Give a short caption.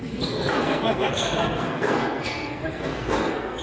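A squash rally.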